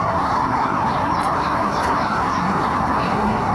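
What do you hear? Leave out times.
Small birds chirping over and over, short quick high notes, against a steady rushing outdoor background.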